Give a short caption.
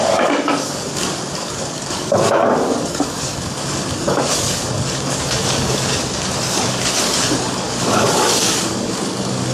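Irregular metal knocks, clatter and scraping from a lever-operated clay roof-tile press as tiles are formed and handled on its curved mold, over a steady low hum.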